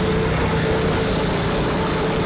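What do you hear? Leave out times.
Go-kart engines running steadily: a continuous engine drone under an even rushing noise, its pitch drifting slightly.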